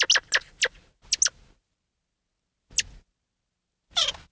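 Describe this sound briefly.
Monkey squeaks: short, sharp, high-pitched calls that each drop quickly in pitch, coming in quick clusters of one to six with silent gaps between.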